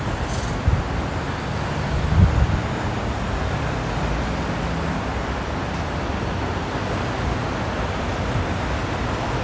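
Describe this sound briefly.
Steady freeway traffic noise: a constant tyre hiss with the low drone of heavy trucks' diesel engines passing.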